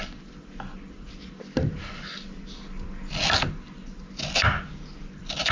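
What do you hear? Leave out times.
Crinkle-cut knife slicing through a crisp plum-pickled guava and coming down on a wooden cutting board: six cuts.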